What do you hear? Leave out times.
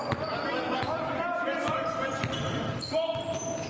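A basketball dribbling and bouncing on a gym floor during play, the strikes echoing in a large hall, with players' voices throughout.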